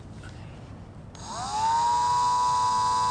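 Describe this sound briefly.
Handheld rotary tool working a small wooden disc.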